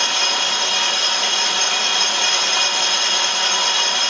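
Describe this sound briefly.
Tezsan Doruk CNC lathe running with its chuck spinning: a steady machine whine made of several fixed high tones over a hiss.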